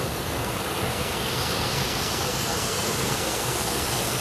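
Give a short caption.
Creek water pouring over low, stepped rock ledges.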